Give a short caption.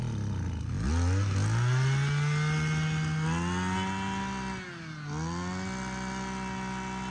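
Mitsubishi TL23 23cc two-stroke brush cutter engine running. It is revved up sharply a few times, with two brief drops in revs.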